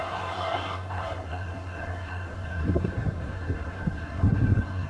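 Approaching SunRail commuter train sounding its horn in a short blast of about a second at the start, over a steady low rumble. Dull low bumps follow about three and four and a half seconds in.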